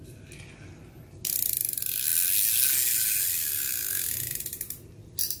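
Spinning fishing reel cranked by hand: its gears and rotor run with a fast, fine clicking that starts about a second in and lasts about four seconds.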